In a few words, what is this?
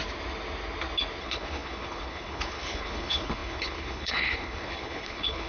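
UPS alarm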